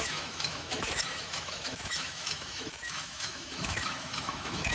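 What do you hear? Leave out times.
Paper cup forming machine running.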